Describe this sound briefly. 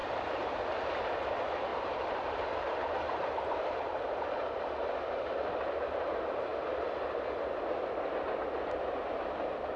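Freight train cars rolling past on the rails, a steady, even rolling noise of wheels on track.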